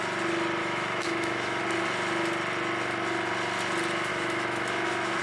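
Scroll saw running steadily with nothing being cut, its motor and reciprocating blade giving an even mechanical hum.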